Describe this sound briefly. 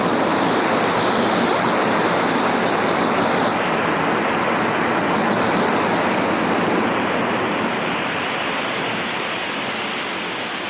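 Steelworks blast furnace noise.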